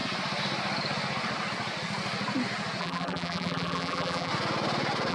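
A small engine running with a fast, even putter, growing louder a little past halfway.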